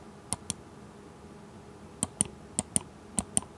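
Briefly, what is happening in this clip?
Keychron M3 gaming mouse's left and right main buttons (Kailh GM 8.0 micro switches) being clicked.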